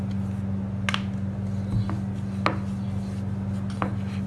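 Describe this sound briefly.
Wooden rolling pin rolling out a small piece of dough on a wooden board, with about eight sharp knocks as the pin taps the board. A steady low hum runs underneath.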